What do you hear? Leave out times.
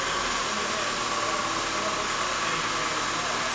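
Linde counterbalance forklift's engine running steadily as the truck manoeuvres at low speed, under a dense steady noise.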